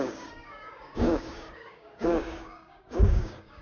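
A man's voice making four short, breathy, wordless sounds about a second apart, each rising and falling in pitch: a ventriloquist voicing his limp puppet as it groans and sighs after a pretend injury.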